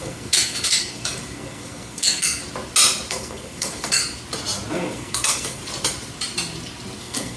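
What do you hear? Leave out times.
Intermittent clinks, knocks and scrapes of cutlery and serving utensils against plates and pans as food is plated.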